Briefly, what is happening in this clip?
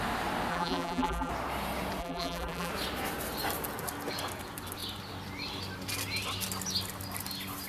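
Outdoor ambience of small birds chirping repeatedly throughout, over a low steady hum.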